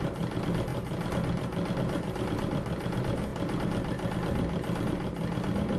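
Treadle sewing machine running steadily, its needle stitching rapidly through hooped fabric in free-motion embroidery: an even, rapid mechanical clatter.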